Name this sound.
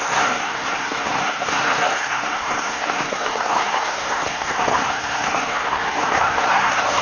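running water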